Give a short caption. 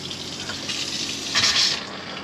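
Kitchen mixer tap running into a stainless steel sink, the stream splashing on the steel.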